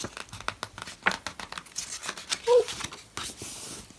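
A paper picture-book page being turned by hand: paper rustling and crinkling with a run of small clicks, then a brief swish as the page slides over near the end.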